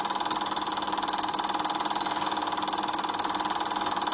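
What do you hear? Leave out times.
A steady machine-like hum, unchanging in pitch and level.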